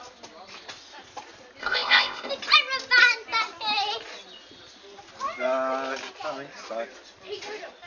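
Children's voices calling and shouting as they play, with a few loud, high-pitched shouts about one and a half to three and a half seconds in and one drawn-out call shortly after.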